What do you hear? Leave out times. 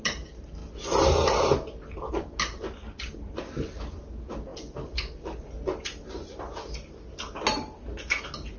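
Table-eating sounds: metal chopsticks clicking and scraping against ceramic bowls and plates in scattered light taps.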